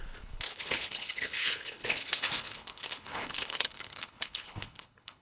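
Steel tape measure being pulled out and handled against metal parts: a dense run of small clicks and rattles, starting just under half a second in and lasting about four seconds.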